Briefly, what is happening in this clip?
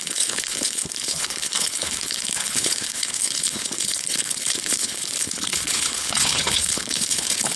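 Campfire of dry sticks and twigs crackling as it burns.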